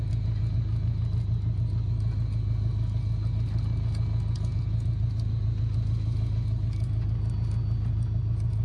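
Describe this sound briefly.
Inboard diesel engine of a fishing boat idling steadily with an even low rumble, while a faint high whine comes and goes over it.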